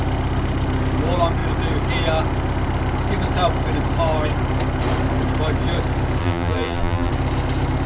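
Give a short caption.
Narrowboat's diesel engine idling steadily, a constant low drone.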